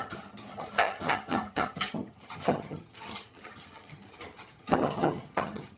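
Plywood leg being worked loose and pulled off a plywood saw-stand box: a string of wooden knocks and clatter, with the loudest cluster of knocks about four and a half seconds in.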